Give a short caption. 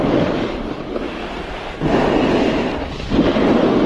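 Snowboard riding down a groomed run.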